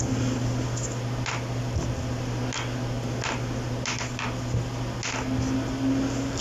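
Light, irregular clicks of plastic airsoft BBs knocking against each other and against a 3D-printed plastic bearing race as they are fitted in one at a time, about ten clicks in all.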